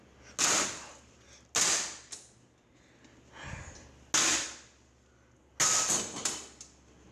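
Hammer blows on a cheap Holmes plastic box fan: four hard, sharp cracks at uneven intervals, each dying away briefly, with a few lighter knocks between them.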